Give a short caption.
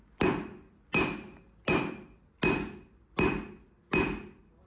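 Hand-hammer blows on a red-hot steel knife blade, forged from nails, lying on an anvil.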